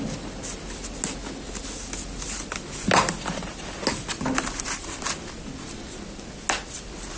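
Metal snap fastener on a crocheted yarn pouch clicking as it is popped open and pressed shut, with soft rustling of the yarn as the pouch is handled. The sharpest click comes a little past two and a half seconds in, another near the end.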